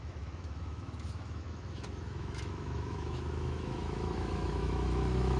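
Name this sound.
traffic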